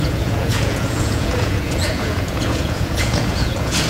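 Horse's hooves on soft arena dirt: scattered, uneven thuds and scuffs as a reining horse steps and pivots into a turn, over a steady low rumble.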